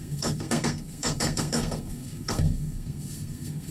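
A damp microfiber cloth in a gloved hand wiping around the inside of a bathroom sink basin: a string of short, sharp rubbing strokes at an irregular pace.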